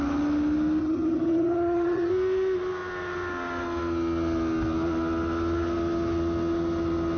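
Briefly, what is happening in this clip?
Yamaha R6's inline-four engine at hard throttle.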